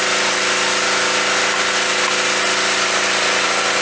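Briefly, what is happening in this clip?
A steady mechanical hum, like a running motor or fan, with several steady tones.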